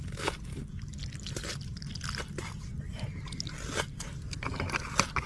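People eating a meal: scattered short clicks, scrapes and chewing over a steady low rumble.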